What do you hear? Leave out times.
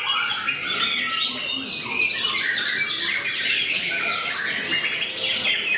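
White-rumped shama singing a dense, continuous run of fast, varied phrases, with quick whistled sweeps and rapid trills following one another without a break.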